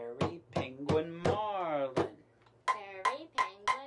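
A djembe struck in a short rhythm, four quick strokes then two slower ones, with a man's voice chanting 'fairy penguin, marlin' in time. Then the same rhythm is echoed by a wooden spoon striking a frying pan, with a child's voice chanting along.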